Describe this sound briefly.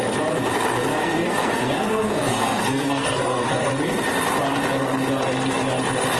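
Military utility helicopter hovering low overhead, its rotor and turbine running loud and steady throughout.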